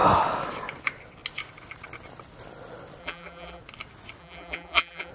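Hand-handling noises from work in an engine bay: a brief rustle at the start, then faint scattered clicks and taps of small metal fittings, with one sharper click near the end.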